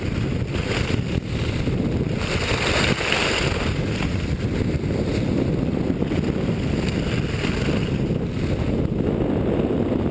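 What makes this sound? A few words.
wind noise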